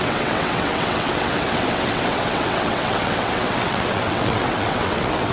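Heavy white water rushing steadily: the twin falls of Latefoss, swollen and intense, and the whitewater rapids of the river below them.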